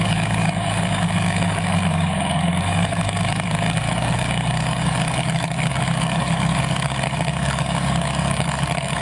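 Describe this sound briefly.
KTM 350 EXC-F dirt bike's single-cylinder four-stroke engine running under way, loud and steady, its note stepping up or down a few times.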